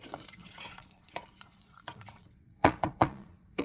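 Wooden spoon stirring rice and water in an aluminium pressure cooker, with a soft liquid swishing, then a few sharp knocks against the pot near the end.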